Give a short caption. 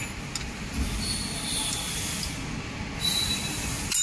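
Hand tool work on the steel cutter block of a wire nail-making machine: an Allen key clinking and scraping on the cutter-holder bolts while the nail cutter is adjusted.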